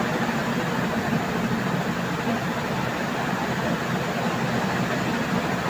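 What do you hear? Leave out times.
Steady low background hum with an even hiss.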